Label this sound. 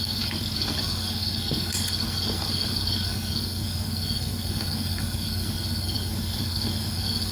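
cricket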